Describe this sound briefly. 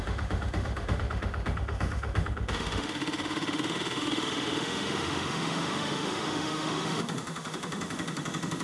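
Small three-wheeler auto-rickshaw engine sound running steadily, dubbed over toy rickshaws.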